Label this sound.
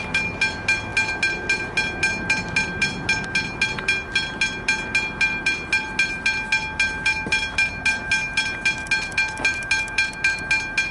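crossing bell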